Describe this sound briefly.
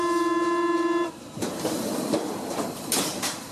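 Running noise of a rubber-tyred MP 73 Paris Métro train heard from the driver's cab, with a motor whine that wavers in pitch.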